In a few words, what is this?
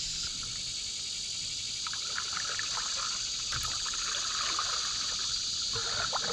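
canoe paddle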